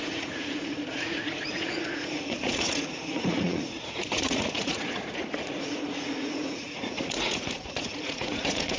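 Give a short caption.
Mountain bike ridden fast on a loose dirt trail: knobby tyres rolling and crunching over dirt, with the bike clattering in sharp knocks over bumps and landings.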